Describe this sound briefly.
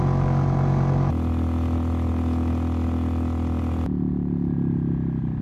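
Small boat outboard motor running steadily at speed, pushing an inflatable boat.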